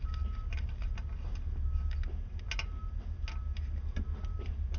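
Ratchet wrench clicking in short, uneven runs as a knock sensor is unscrewed from the engine block's drain plug, over a steady low hum.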